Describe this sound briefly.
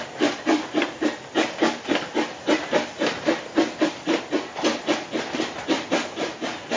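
Narrow-gauge steam locomotive pulling a train away.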